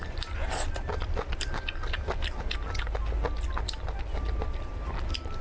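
Close-miked eating: tearing and biting into saucy spicy noodle squares and chewing, a dense run of small wet clicks and smacks over a steady low hum.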